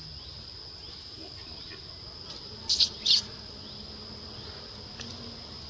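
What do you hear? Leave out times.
Steady high-pitched drone of forest insects, with a low rumble underneath.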